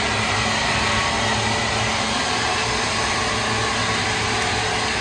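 A powered wood saw running: a loud, steady rushing drone with a low hum underneath, unchanging throughout.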